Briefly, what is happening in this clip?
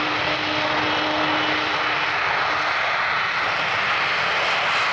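Avro Vulcan's four Rolls-Royce Olympus turbojets at takeoff power, a loud, steady jet roar as the bomber rolls down the runway and lifts off.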